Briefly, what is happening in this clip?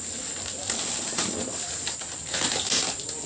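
Cardboard shipping box being opened by hand: packing tape peeled and torn off and the cardboard flaps and paper packing handled, with rustling and a few sharp rips.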